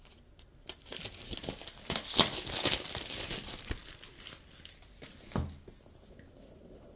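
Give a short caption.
Clear plastic shrink-wrap being torn and crinkled off an iPhone 5S cardboard box.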